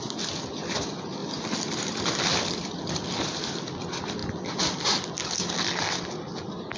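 Rustling and crinkling of a plastic waterproof bag being handled and pulled open, with bursts of sharper crackles around the middle and again a little later.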